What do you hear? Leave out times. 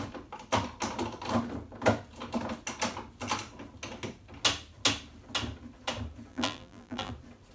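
Bar clamps being tightened and adjusted on a glue-up of Douglas fir boards.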